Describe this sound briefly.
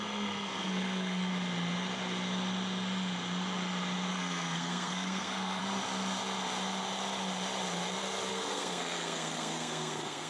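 Turbocharged diesel engine of a light limited pro stock pulling tractor running flat out under load as it drags the weight sled. The engine note holds steady.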